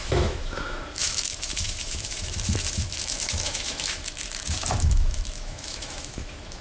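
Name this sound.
cat toy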